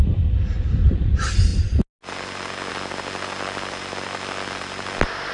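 Wind buffeting the microphone with a low rumble, then after a cut a steady, muffled hum from the Piper Tri-Pacer's running engine as heard through the cockpit headset and intercom, with one sharp click near the end, the push-to-talk key before a radio call.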